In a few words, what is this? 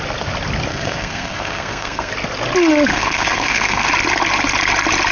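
stream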